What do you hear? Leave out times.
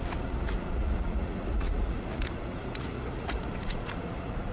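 Outdoor street ambience: a steady low hum of traffic or a nearby running vehicle, with a scattering of short, light clicks.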